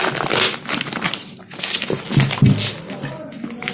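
Clear plastic shrink-wrap crinkling and tearing as it is peeled off a paperback book, in irregular rustles that die down over the last second.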